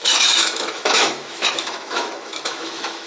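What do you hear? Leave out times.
Wire dish racks of a 1959 KitchenAid KD-12 dishwasher rolled in on their rails, the loaded dishes and glasses rattling, in several bouts of clatter with sharp knocks as the racks stop.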